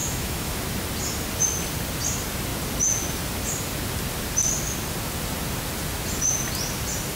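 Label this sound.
bird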